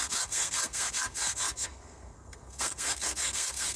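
Hand pruning saw cutting a wedge into the trunk of a coral tree, through its thick corky bark: quick back-and-forth strokes, about four or five a second, with a short pause a little past halfway.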